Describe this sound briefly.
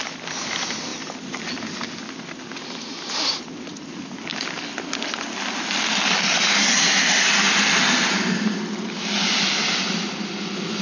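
The nylon shell of a SynMat inflatable sleeping mat rustles and crinkles as it is handled.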